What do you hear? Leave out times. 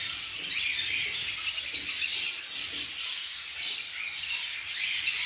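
Many caged small birds, budgerigars among them, chirping all together in a dense, unbroken chatter.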